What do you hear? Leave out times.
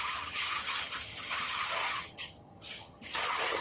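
Clear plastic garment packaging rustling and crinkling as it is handled and sorted through.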